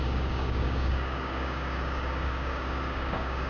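Hydraulic system of a pipe facing machine running with a steady, even drone and a strong low hum.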